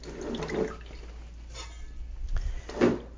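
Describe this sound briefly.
Water dripping and draining from freshly rinsed rice in a metal mesh strainer into a stainless-steel sink, the tap just turned off. A few light knocks and clinks come as the strainer and pot are handled.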